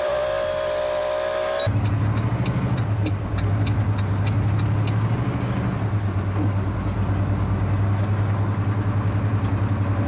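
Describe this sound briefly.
Semi-truck's engine running on the road, a steady low drone.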